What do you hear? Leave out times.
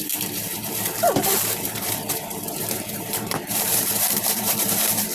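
Clear plastic packaging around a bedsheet crinkling and rustling as it is handled and pulled open, over a low steady hum.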